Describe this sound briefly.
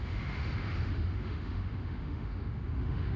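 Boeing 747's four jet engines at takeoff power during the takeoff roll.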